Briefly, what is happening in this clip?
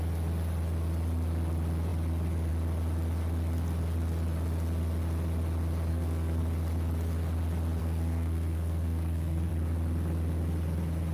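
Single-engine light aircraft's engine and propeller running steadily in level flight, a constant low drone heard from inside the cabin.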